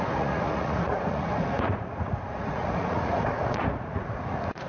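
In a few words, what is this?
fireworks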